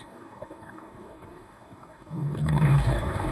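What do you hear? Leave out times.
Scuba regulator breathing heard underwater.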